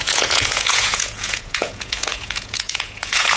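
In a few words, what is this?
plastic bag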